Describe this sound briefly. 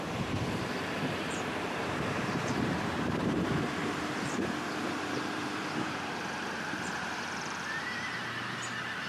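Horses working on sand arena footing: hoof sounds over steady outdoor background noise.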